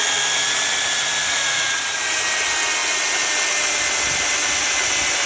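Makita UC4051A electric chainsaw cutting down through a log under load: a steady motor whine over the noise of the chain chewing through the wood, dipping briefly twice.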